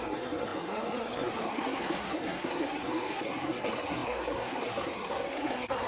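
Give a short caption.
A pack of NASCAR Xfinity Series stock cars running at racing speed, the loud, steady sound of many V8 engines blending together as the field passes.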